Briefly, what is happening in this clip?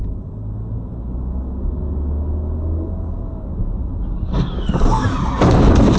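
Low engine and road rumble heard from inside a car.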